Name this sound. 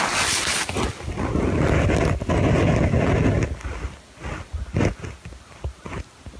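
handling noise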